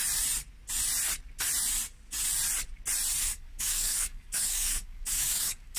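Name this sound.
aerosol spray can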